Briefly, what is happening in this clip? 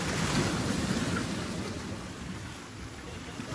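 Ocean surf washing over breakwater rocks, with wind on the microphone.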